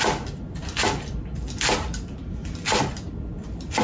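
Chef's knife shredding a head of iceberg lettuce on a wooden cutting board: a short cut about once a second.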